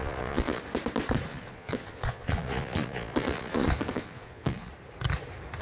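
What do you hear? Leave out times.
Firework display: a continuous barrage of sharp bangs and crackles from aerial shells bursting, in dense clusters with short lulls between.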